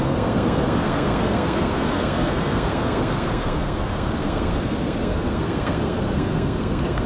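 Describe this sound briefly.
Ocean surf breaking and washing up a sandy beach: a steady rush of waves, mixed with wind on the microphone.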